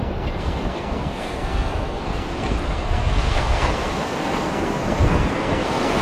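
Waves washing on the shore, with wind buffeting the microphone.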